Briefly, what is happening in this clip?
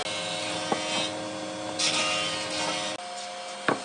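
Spindle moulder (wood shaper) running with a steady whine as pallet-wood boards are fed past its cutter head, the cutting noise swelling and fading with each pass.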